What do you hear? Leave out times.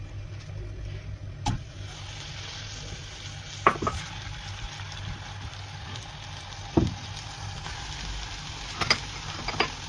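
Food sizzling as it fries in hot oil in a pan, with scattered clicks and knocks of a utensil against the pan over a low steady hum.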